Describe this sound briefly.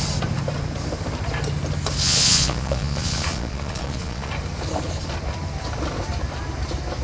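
Loaded narrow-gauge clay wagons rolling, rumbling, with wheels clicking and clanking over the rail joints.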